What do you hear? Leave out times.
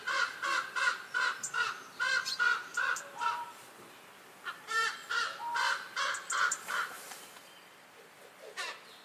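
Common raven calling.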